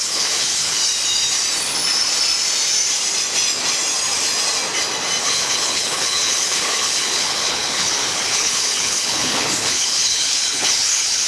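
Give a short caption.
Train cars rolling past with their steel wheels squealing against the rails in several high, steady tones, over the continuous rumble of the passing train.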